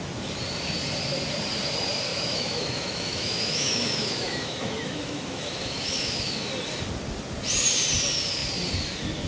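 Narrow-gauge railway carriage wheels squealing against the rails on a curve: a shrill, high-pitched tone that rises and falls over and over above the steady rumble of the moving train. The squeal cuts out briefly near seven seconds in and returns at its loudest.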